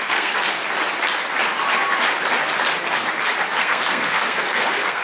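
Audience applauding: dense, continuous clapping from a crowd.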